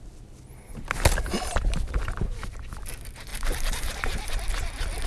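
Baitcasting reel cranked hard with rod-handling clatter as a bass hooked on a magnum spoon is dragged in, with wind rumbling on the microphone. The noise picks up about a second in.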